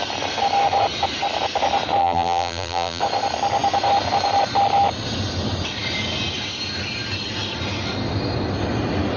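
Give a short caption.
Double-stack container freight cars rolling past with a steady rolling noise.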